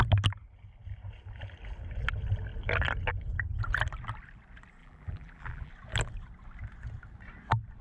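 A dog leaps from a boat into the sea with a loud splash about a quarter of a second in. Seawater then sloshes and slaps against a camera at the waterline as she swims close, with scattered sharp splashes throughout.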